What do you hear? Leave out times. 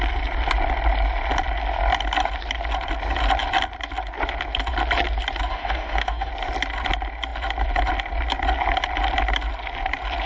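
Mountain bike rolling along a gravel woodland trail, heard from a handlebar-mounted GoPro: steady tyre and wind rush with a constant low rumble, and frequent short clicks and rattles from the bike and mount over the rough surface.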